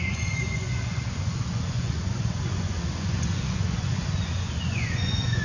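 Steady low rumble of outdoor background noise, with two high calls about five seconds apart that each drop in pitch and then hold briefly.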